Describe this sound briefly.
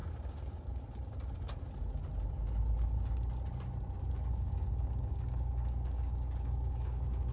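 Car cabin while driving, with a steady low road rumble and many light ticks of volcanic grit and small stones falling with the rain onto the car's glass and body.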